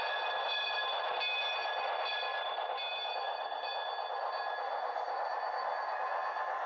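Model train rolling past on the layout's track, a C&O T1 steam locomotive hauling flatcars: a steady rolling noise with several high, steady whining tones that fade toward the end.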